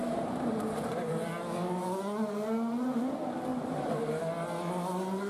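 IndyCar open-wheel race cars running through a corner one after another. Their 2.2-litre twin-turbo V6 engines rise in pitch again and again as they accelerate out, and several engine notes overlap.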